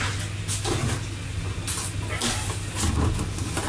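A few scattered light clicks and knocks of household items being handled, over a steady low hum.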